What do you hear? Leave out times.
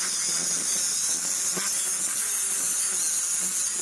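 Angle grinder cutting through a sheet of expanded metal, a loud high-pitched grinding whine.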